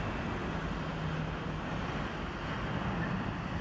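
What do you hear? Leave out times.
Boeing 737 twin jet engines running at low taxi thrust, a steady whine and rumble as the airliner taxis and turns around on the runway.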